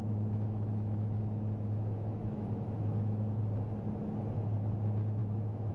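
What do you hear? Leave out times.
Engines of a small twin-engine commuter airliner at takeoff power, heard from inside the cabin. It is a loud, steady drone with a strong low hum that carries on through the takeoff run and the first climb after liftoff.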